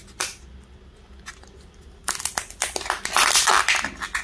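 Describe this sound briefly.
A plastic candy surprise egg's wrapper and shell being handled and peeled open by hand. Several spells of crinkling and crackling, with sharp clicks and snaps between them.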